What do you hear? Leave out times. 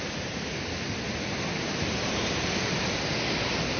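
Heavy surf from a storm-rough sea breaking on the shore and against rock boulders: a continuous wash of breaking waves that swells now and then as a big wave comes in.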